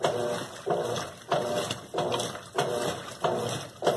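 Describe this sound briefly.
Colormaq LCA11 top-loading washing machine agitating a load in water.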